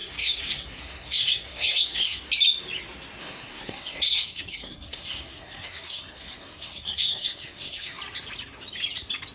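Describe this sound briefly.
Caged pet parakeets, including budgerigars, chirping and chattering in many short high calls.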